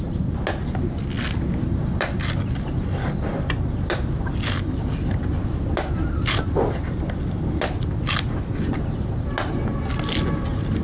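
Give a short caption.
A cleaver chopping into the husk of a green coconut.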